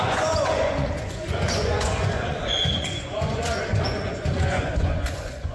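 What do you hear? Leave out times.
A volleyball being struck and hitting the hardwood floor of a large gym.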